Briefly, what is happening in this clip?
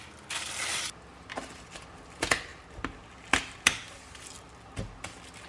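Kitchen work sounds: a string of sharp knocks and clatters of utensils, dishes and containers being handled and set down.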